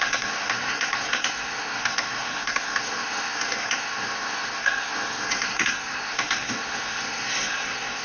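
Keys of a TRS-80 Model 4 keyboard clicking as numbers are typed in, in irregular keystrokes that stop about six and a half seconds in. A steady faint whine runs underneath.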